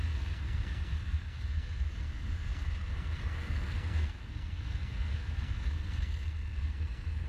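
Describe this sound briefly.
Ducati Multistrada's L-twin engine running at road speed, heard through a steady low rumble of wind on the microphone.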